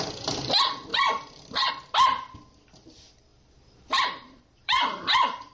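Puppy barking in short, high-pitched barks: four in quick succession, a pause of about a second and a half, then three more.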